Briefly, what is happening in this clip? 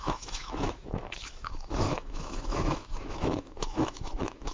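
Close-miked crunching of matcha-coated ice being bitten and chewed: a dense, continuous run of sharp crunches.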